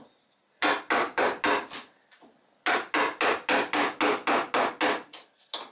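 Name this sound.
mallet and gouge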